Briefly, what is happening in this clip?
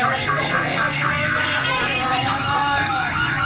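A vehicle siren sounding a fast yelp.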